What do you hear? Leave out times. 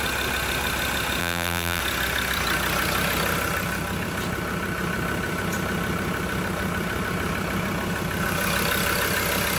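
2017 Mazda BT-50's turbo-diesel engine running with the bonnet open.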